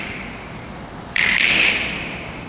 Maribor, Koroska cesta, Vinarjski potok - Jamming with location / triggering acoustics of an under street passage
No artificial processing, just playing with interesting naturally occuring echoes of a sub street passage.
15 August 2012, 22:30